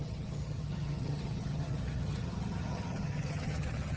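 A vehicle's engine running with a rapid, even low putter that grows steadily louder.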